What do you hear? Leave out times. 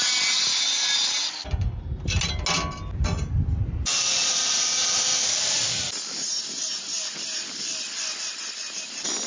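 Angle grinder with a cut-off disc cutting through the steel body of an old diamond saw blade, a loud hissing whine whose pitch wavers as the disc bites. The cutting stops and starts several times, with shorter stretches of lower, duller handling sound in between.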